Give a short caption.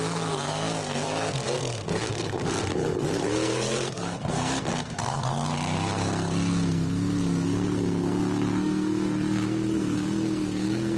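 Mud racing truck engine at full throttle.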